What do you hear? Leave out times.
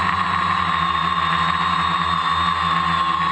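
A multirotor drone's electric motors and propellers running in flight, heard from the drone's own onboard camera: a steady hum whose pitch wavers slightly as the motors adjust their speed.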